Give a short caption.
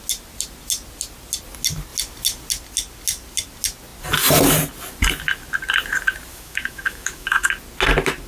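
LEGO plastic parts clicking and snapping together as they are handled and assembled by hand, in scattered separate clicks.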